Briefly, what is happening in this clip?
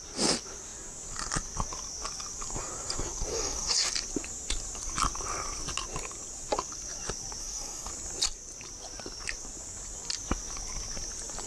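Close-up eating sounds of a person chewing roasted chicken and sucking meat off the bones: lip smacks, wet sucking and sharp clicks throughout.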